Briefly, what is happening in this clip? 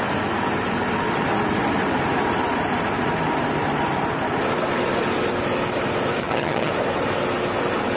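Small engine-driven grinding mill for rice husks and corncobs running at full speed while material is hand-fed into its hopper: a loud, steady mechanical din.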